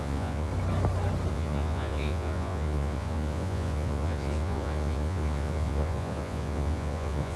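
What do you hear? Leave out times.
Small wooden motor boat's engine running with a steady low drone as it travels, with water and wind noise on the microphone.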